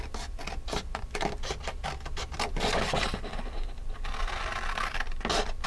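Scissors cutting by hand through a large sheet of paper: a run of quick snips, with the paper rustling as it is moved between cuts.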